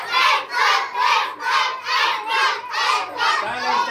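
A group of children shouting together in a rhythmic chant, about two or three shouts a second, trailing off near the end.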